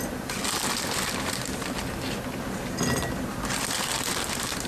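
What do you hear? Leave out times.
Plastic zip-top bag crinkling in short, irregular bursts as fingers reach in and pull out pinches of chopped garlic scapes.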